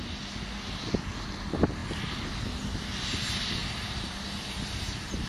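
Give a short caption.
Double-decker diesel bus approaching along the road, its engine a faint steady hum under traffic hiss and wind noise.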